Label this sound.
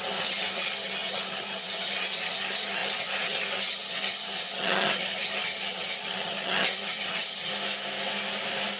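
disc sander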